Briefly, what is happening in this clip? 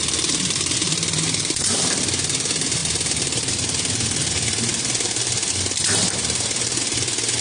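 Flat-type radiator fin forming machine running.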